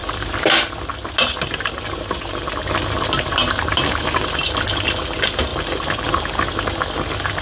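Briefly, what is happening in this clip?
A pot of meat stew boiling on a gas hob: a steady bubbling simmer with irregular sharp pops and clicks.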